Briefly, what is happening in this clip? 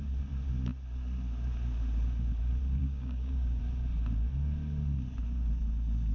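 Jet ski engine running at speed.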